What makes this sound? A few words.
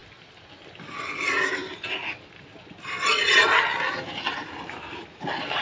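ladle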